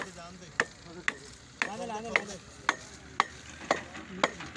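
Sharp taps about twice a second, evenly spaced, over a faint scraping noise.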